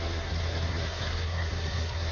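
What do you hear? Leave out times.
Light aircraft's piston engine and propeller running steadily at low power, heard from inside the cockpit.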